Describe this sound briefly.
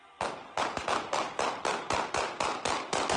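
Celebratory gunfire.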